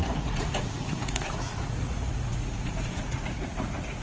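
Nissan Terrano 4x4's engine running steadily at low revs as it crawls up a muddy, rutted trail, with a few sharp cracks about a second in.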